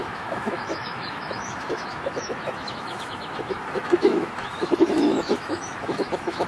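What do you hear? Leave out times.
Chickens calling with low murmuring clucks, mixed with small high bird chirps.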